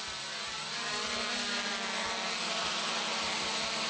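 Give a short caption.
Quadcopter's four brushless outrunner motors (NTM 28-26 1000KV) with 8x4.5 props buzzing in flight.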